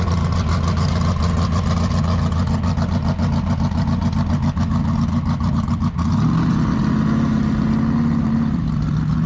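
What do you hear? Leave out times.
Engine of a Bronco-bodied off-road race car running loud and steady under load.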